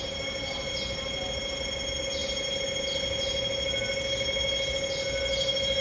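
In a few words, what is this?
whine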